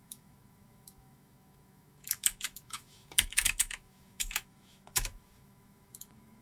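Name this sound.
computer keyboard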